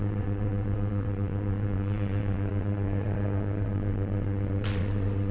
Altstadt, Düsseldorf, Deutschland - Düsseldorf, Hetjens Museum
Inside an exhibition hall of the Hejens Ceramic Museum. The humming of the electricity and in the distance some voices out of the close by office in the silence of the hall.
This recording is part of the intermedia sound art exhibition project - sonic states
soundmap nrw - sonic states, social ambiences, art places and topographic field recordings